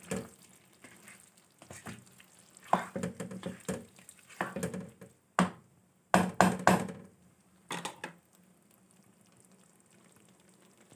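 A spatula scrapes and knocks against a nonstick karahi as a thick mash of boiled turnip and mutton is stirred, in irregular clusters of strokes. The stirring stops about eight seconds in.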